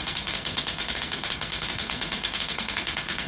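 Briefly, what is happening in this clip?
High-voltage spark gaps on a 50 kV pulse supply discharging continuously.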